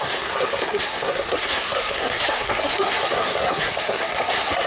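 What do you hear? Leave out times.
Restored wooden winnowing machine with a belt-and-cup grain elevator running: a steady clattering rattle from the mechanism.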